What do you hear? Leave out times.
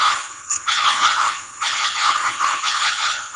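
A flock of birds calling loudly, many harsh calls overlapping.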